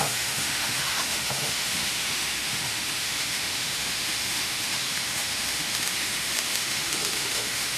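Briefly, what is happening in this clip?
Butter and soy-sauce sauce sizzling in a frying pan.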